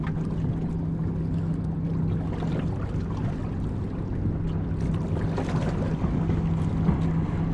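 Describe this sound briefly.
Harbour tour boat's engine running with a steady low hum under rushing wind and water noise.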